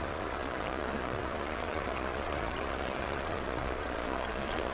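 Shallow river water running over rocks and boulders: a steady rush.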